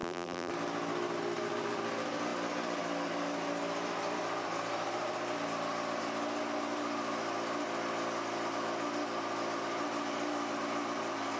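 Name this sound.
motorcycle engine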